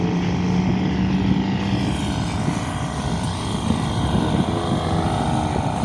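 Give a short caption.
A race car's engine fading away down the strip in the first moment, leaving a low, uneven rumble of distant car engines.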